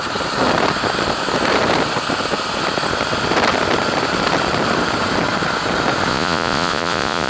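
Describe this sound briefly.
Motorcycle riding at road speed, heard from a bike-mounted camera: a steady rush of wind and engine drone, with crackling wind buffeting on the microphone. The rush swells a couple of times, briefly.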